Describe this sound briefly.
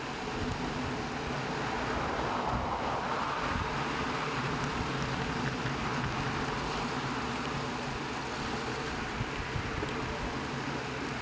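Steady rushing road noise from riding in a group of road bikes at about 25–30 km/h: wind and tyres on asphalt.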